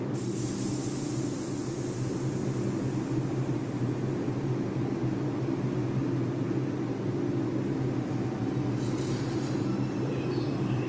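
Steady rumble and hum of a New York subway train of R142 cars in an underground station, with a hiss starting about half a second in and lasting a few seconds; the train begins to pull out near the end.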